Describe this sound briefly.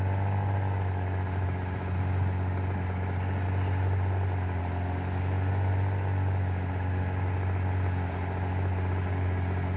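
Boat's outboard motor running steadily at cruising speed, a constant low engine hum that holds the same pitch throughout.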